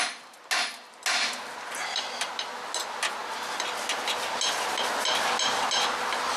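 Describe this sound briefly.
Hammer striking the arm of a lug wrench set on a car wheel's lug nut, to knock the nut loose.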